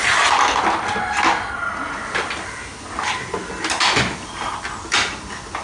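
Hard plastic toy kitchen pieces and the plastic case clicking and knocking together as they are handled, a few sharp knocks spread apart, with a stretch of rustling early on.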